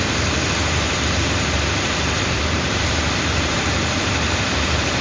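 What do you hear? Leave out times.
A standing diesel passenger train's engines run steadily at idle, giving a loud, unchanging low hum.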